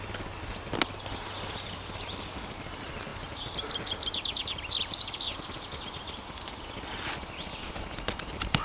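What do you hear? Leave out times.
Crows calling in bouts of rapid, rasping caws, several times over, with small clicks and rustles from hands picking flowers off a spiny gorse bush.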